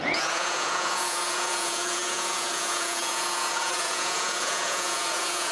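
Eureka AirSpeed All Floors upright vacuum cleaner switched on, its motor spinning up with a brief rising whine, then running steadily as it makes passes over a tile floor.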